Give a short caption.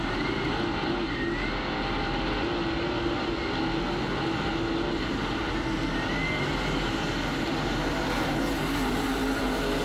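Dirt-track race car's V8 engine running hard under racing load, heard from inside the cockpit. Its pitch rises and falls as the driver gets on and off the throttle around the track.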